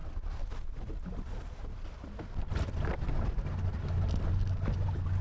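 Wind buffeting the microphone on an open boat: a heavy low rumble under a steady hiss, which steps up louder about two and a half seconds in.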